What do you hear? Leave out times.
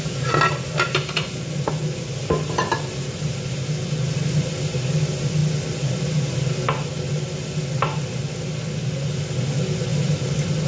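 Chef's knife slicing button mushrooms on a wooden cutting board.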